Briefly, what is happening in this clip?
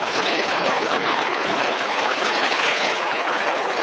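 Jet engines of a Southwest Airlines Boeing 737 rolling down the runway just after landing: a steady rushing engine noise that swells slightly a couple of times.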